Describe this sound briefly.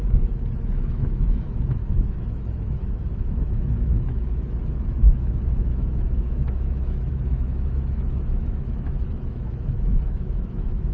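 Inside a moving car on a wet road: a steady low rumble of engine and tyres, with a few faint clicks.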